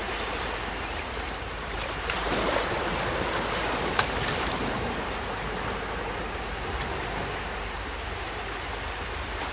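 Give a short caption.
Small ocean waves washing up onto the shore and drawing back.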